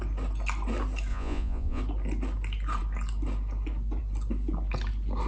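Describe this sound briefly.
A person chewing a mouthful of crunchy breakfast cereal close to the microphone: a steady, irregular run of crunches over a steady low hum.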